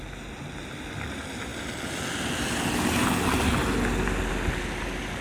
Sound effects > Vehicles
car sunny 02
A recording of a car passing by on Insinöörinkatu 41 in the Hervanta area of Tampere. It was collected on November 12th in the afternoon using iPhone 11. The weather was sunny and the ground was dry. The sound includes the car engine and the noise from the tires on the dry road.
vehicle, car